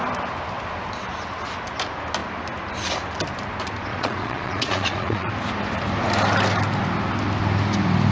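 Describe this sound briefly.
Shallow water sloshing and trickling, broken by many short sharp splashes, as a Shiba Inu paws and snaps at the water trying to catch fish.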